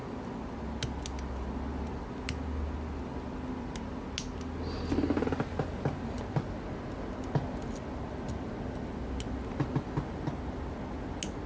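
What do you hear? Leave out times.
Lock pick and tension wrench working the pins of an Illinois Duo padlock: small metallic clicks and ticks at irregular intervals.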